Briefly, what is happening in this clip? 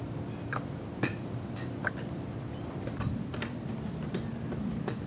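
Sparse light clicks and taps of hands working with cooking utensils.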